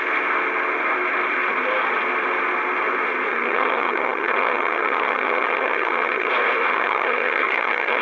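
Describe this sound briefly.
CB radio receiver hissing with band static through its speaker, with faint steady whistling tones running under the hiss.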